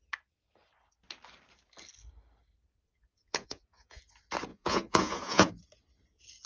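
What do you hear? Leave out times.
Slime being stretched and squished, giving scattered crackly, sticky bursts, along with clicks and knocks of plastic makeup compacts and slime containers being handled.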